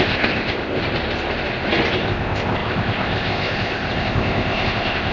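Double-decker bus on the move, heard from inside: the engine runs with a low hum while the body and fittings rattle now and then.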